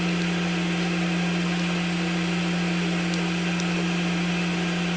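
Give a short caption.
Steady droning hum of a running machine, unchanging throughout, with a few faint clicks from handling the LED neon strip and its plastic connectors.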